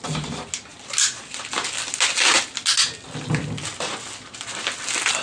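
A paper envelope being handled and opened: rustling and crinkling paper with a few sharp crackles, the loudest just over half a second in.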